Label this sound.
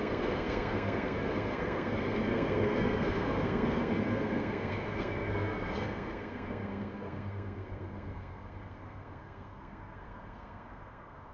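freight train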